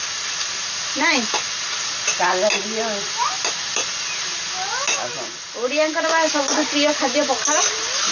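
Greens frying in a pan with a steady sizzle and occasional clicks. Several short voice-like sounds slide up and down in pitch over it.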